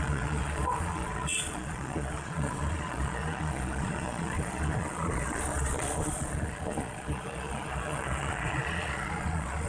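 Wind buffeting a helmet-mounted camera microphone while riding a motor scooter in a group, with engine and road noise underneath. There is a brief beep about a second in and a sharp click shortly after.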